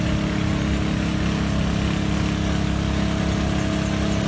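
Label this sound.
vehicle engine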